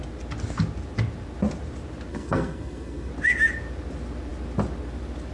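Labradoodle puppy's paws tapping and clicking on a porch floor mat in scattered soft steps. About halfway through comes a brief high two-note whistle-like chirp, the loudest sound.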